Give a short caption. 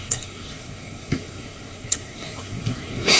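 A few faint computer mouse clicks.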